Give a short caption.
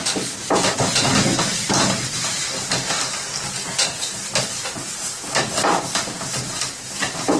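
Shellac polishing pad rubbed in circles over a walnut-veneered tabletop while top-coat shellac is applied by hand: a faint, soft rubbing with many small irregular ticks and taps.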